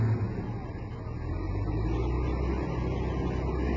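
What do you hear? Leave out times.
Heavy diesel engines of a wheel loader and a truck running under load as the loader pushes the truck out of mud.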